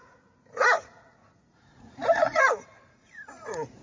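A dog barking on command: one short bark about a second in, two or three more around two and a half seconds, then a falling yelp near the end.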